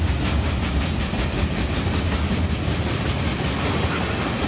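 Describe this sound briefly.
Freight cars of a mixed freight train (boxcars, covered hoppers and tank cars) rolling past close by: a steady rumble of steel wheels on rail with a rapid run of clacks as the wheels cross the rail joints.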